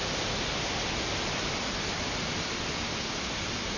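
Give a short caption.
Rushing water of a small waterfall on a rocky rainforest creek.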